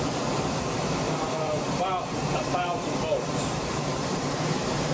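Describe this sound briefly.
Steady equipment noise of a high-power broadcast transmitter hall: an even rush of cooling air and machinery with a low hum underneath, unchanging throughout.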